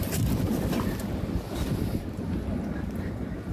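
Low, steady wind rumble on the phone's microphone, with a short bump about half a second in.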